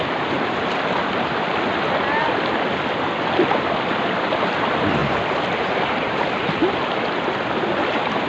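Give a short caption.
River water rushing steadily over rocks.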